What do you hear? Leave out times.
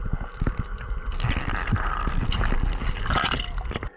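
Muffled underwater sound through a camera housing: irregular knocks, clicks and scrapes as a rope is hauled off the coral, over a steady hum of several tones.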